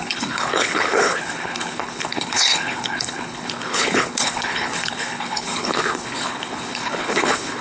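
Someone chewing and eating a mouthful of dumpling soup, with a few soft smacking bursts and faint clicks, one sharper click near the middle. A faint steady hum runs underneath.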